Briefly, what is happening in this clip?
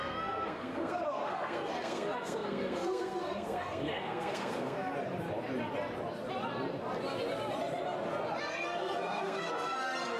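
Voices at a football match: several people shouting and calling over one another.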